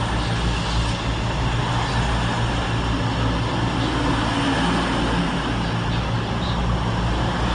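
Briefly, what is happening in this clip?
CrossCountry Voyager diesel-electric multiple units, a Class 221 coupled to a Class 220, running past along the platform. Their underfloor diesel engines give a steady low hum over a constant rush of wheel and rail noise.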